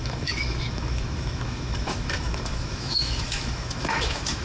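Propane-fired metal-melting furnace burner running with a steady low rumble, with sharp metal clanks, the loudest two about three and four seconds in, as tongs work in the furnace and the lid is set back on.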